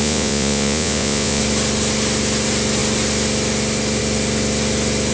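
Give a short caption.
Tammermatic T700 Lux touchless car wash running its wash cycle: the high-pressure pump's steady hum under the hiss of water jets spraying the car.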